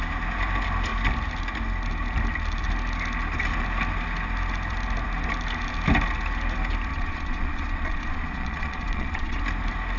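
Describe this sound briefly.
Land Rover Defender's engine running steadily with a low rumble as it drives along an off-road green lane.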